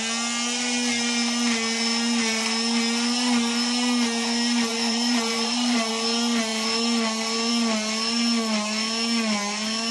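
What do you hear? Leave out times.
Electric oscillating cast saw cutting through a fiberglass leg cast: a steady, high motor whine that wavers in pitch as the blade is pressed into the cast.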